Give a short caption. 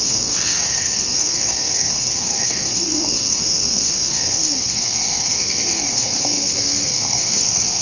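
A chorus of cicadas buzzing loudly and steadily at a high pitch.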